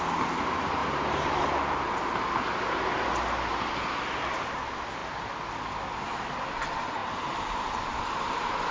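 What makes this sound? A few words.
tram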